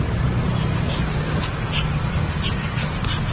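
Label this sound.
footsteps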